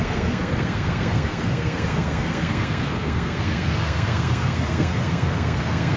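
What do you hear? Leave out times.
Steady wind rumbling on the microphone in gusts, with small lake waves washing on the shore underneath.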